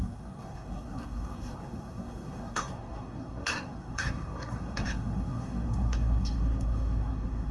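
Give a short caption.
A metal spoon and glass dishes clinking while someone eats from a glass plate.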